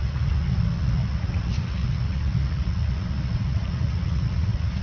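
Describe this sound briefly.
Steady low outdoor rumble, with a faint, steady high whine above it and a few faint small clicks.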